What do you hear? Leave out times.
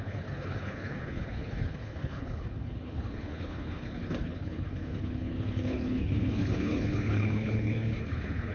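A car driving: engine running under road noise, its pitch shifting up and down with changing speed.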